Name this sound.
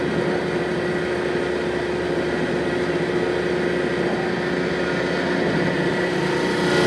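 turntable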